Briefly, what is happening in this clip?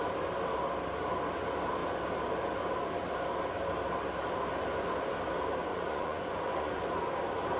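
A large metal-cutting machine tool running steadily in a heavy machine shop, giving a continuous mechanical drone with a steady low hum under it.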